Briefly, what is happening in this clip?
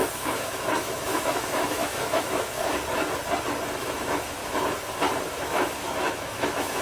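Water boiling and flashing to steam inside a hot steel cannon tube as it is cooled after shrink-fitting. A steady hiss of escaping steam, with bubbling and irregular sharp pops and sputters.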